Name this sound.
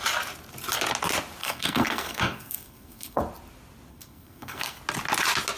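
foil pouch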